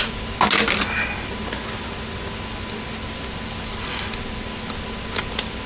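A few faint, sharp clicks and taps of a trading card and a rigid plastic top loader being handled as the card is slid into it. The loudest come about half a second in, with a faint steady hum underneath.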